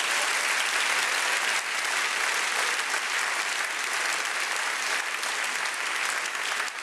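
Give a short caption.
Large studio audience applauding.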